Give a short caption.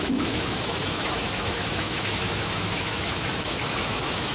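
Dense chorus of periodical cicadas: a steady hiss full of fine clicks.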